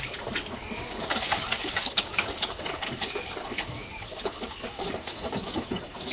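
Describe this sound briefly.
Pigs eating feed at a trough, chewing and munching in a run of quick, irregular crunches.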